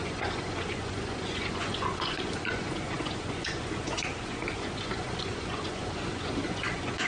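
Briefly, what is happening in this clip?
Two people chewing and biting goat-head meat (isi ewu) eaten by hand: quiet, irregular mouth clicks and smacks, a few louder than the rest.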